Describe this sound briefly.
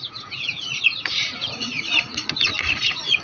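A kitchen knife chopping onion on a wooden board.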